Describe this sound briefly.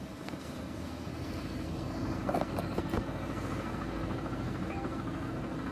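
Cummins ISC inline-six diesel of a 1999 NovaBus RTS transit bus running, heard from on board the bus.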